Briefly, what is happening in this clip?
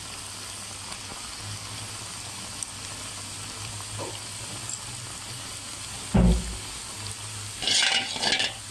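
Seeni bello dough pastries deep-frying in hot oil in a metal wok: a steady sizzle.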